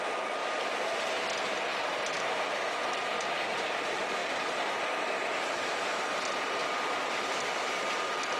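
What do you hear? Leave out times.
Budd R32 subway train running at speed through a tunnel: a steady, loud rumble of steel wheels on rail, with faint clicks over the rail joints.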